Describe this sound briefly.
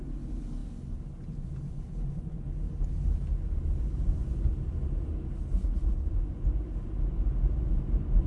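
A car driving, with a steady low rumble of engine and road noise.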